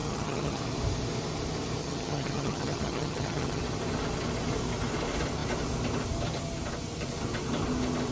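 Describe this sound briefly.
Tri-axle dump truck's diesel engine running steadily while crushed stone pours from the raised tailgate in a continuous rush onto the pavement.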